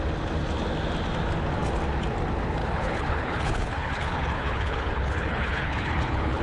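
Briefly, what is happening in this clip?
Riding a NIU KQi3 Pro electric scooter: steady wind rumble on the microphone mixed with road noise, with motor traffic around.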